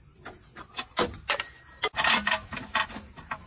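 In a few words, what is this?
hand tools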